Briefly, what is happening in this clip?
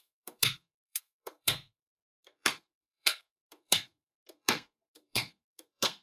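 Magnetic balls clicking sharply together as blocks of them are snapped onto a larger magnet-ball structure.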